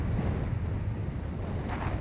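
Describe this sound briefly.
Wind rushing over a body-worn camera's microphone while snowboarding downhill, mixed with the hiss and scrape of the board sliding through snow.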